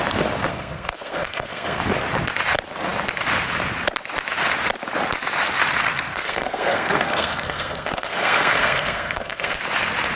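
Fireworks going off: a long string of sharp cracks and pops at uneven intervals, over a continuous hiss of burning sparks.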